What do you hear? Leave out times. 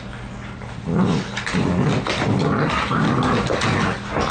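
An adult dog and a puppy play-fighting, growling in short irregular bursts, with scuffling and clicking as they wrestle.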